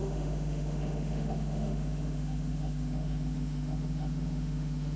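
Steady low hum, with faint short birdlike chirps repeating over it.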